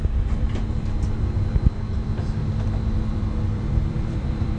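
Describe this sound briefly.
Steady low rumble and hum of a ship's engine and machinery heard from inside the vessel, with a faint constant high whine.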